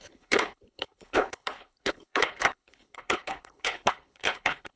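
Mallet striking a wood chisel again and again, about two sharp knocks a second, some in quick pairs, as waste wood is chopped out of a joint.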